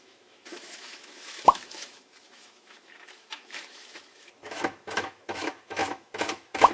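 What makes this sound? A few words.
kitchen utensils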